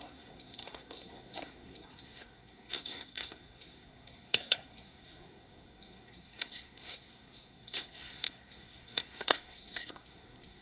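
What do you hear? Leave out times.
American carp being scaled against a boti's curved blade: a run of sharp, irregular scrapes and clicks, coming thickest in the first two-thirds and thinning out later.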